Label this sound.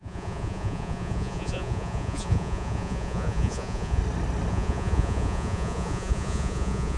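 van engine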